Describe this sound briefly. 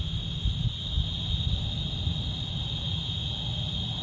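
Insects trilling steadily in one unbroken high-pitched tone, faint, over a low rumble.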